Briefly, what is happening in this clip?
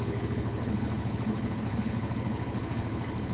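Cummins ISC diesel engine of a NovaBus RTS transit bus idling steadily, heard from inside the bus.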